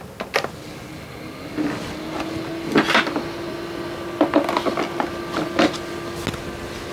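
NeXTstation Turbo Color powering up: a steady hum sets in a little over one and a half seconds in and keeps on. Scattered clicks and knocks from handling on the desk around it, the sharpest about six and a half seconds in.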